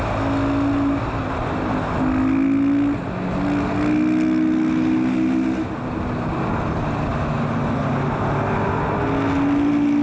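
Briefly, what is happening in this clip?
On-board sound of a KTM SMC R supermoto's single-cylinder engine under hard acceleration. The engine note climbs and breaks off again and again as the bike is ridden at speed, over a steady rush of wind noise.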